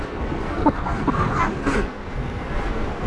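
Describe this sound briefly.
Wind rush on the microphone and tyre hiss on a wet road from a Zero FX electric motorcycle riding at speed, with a faint motor whine.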